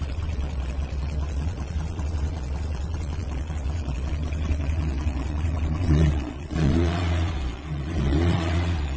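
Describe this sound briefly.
Air-cooled 2276cc VW flat-four with a W110 camshaft and dual Weber 40 IDF carburettors, running through Vintage Speed Classic Sport mufflers.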